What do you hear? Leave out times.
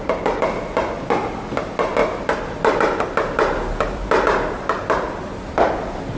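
Chalk writing on a chalkboard.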